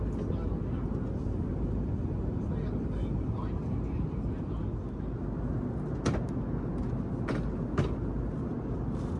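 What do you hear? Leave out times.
Steady airliner cabin noise, a low rush of air and engines, with people talking indistinctly in the background.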